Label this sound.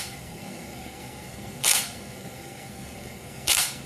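camera shutter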